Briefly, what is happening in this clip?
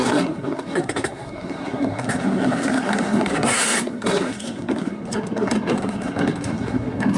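Summer toboggan sliding down a stainless-steel trough track.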